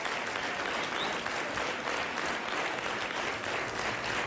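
Studio audience applauding, a steady dense clapping with no let-up.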